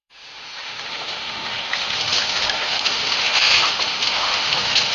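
African elephant splashing in a shallow pool, spraying water over its back with its trunk and sloshing with its legs: a steady patter and hiss of falling water with scattered spatters and one louder splash about three and a half seconds in.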